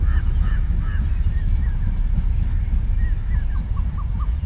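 Birds giving a string of short chirping calls, a few a second, over a steady low rumble.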